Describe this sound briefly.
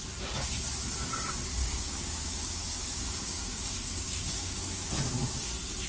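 Water running steadily from a tap, with a few faint clinks over it.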